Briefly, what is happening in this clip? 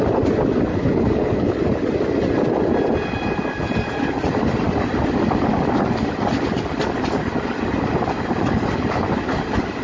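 Running noise heard from aboard a moving passenger train, with the rattle of wheels over the rails.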